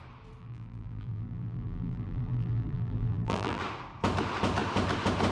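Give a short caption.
Ruger AR-556 MPR rifle firing in an indoor range, each shot sharp and echoing.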